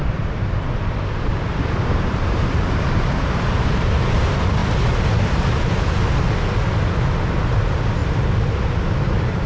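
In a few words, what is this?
wind and surf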